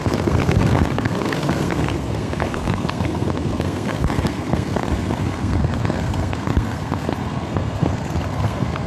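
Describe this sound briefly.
Heavy rain falling steadily: a dense hiss of rain with many sharp, close drop hits scattered through it.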